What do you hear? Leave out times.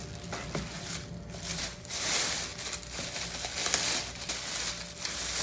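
A thin plastic carrier bag crinkling and rustling as a cardboard takeout box is handled and unwrapped.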